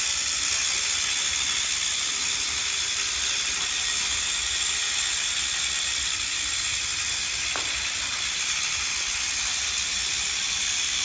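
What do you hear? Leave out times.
Clockwork motor of a Meccano toy fire truck running.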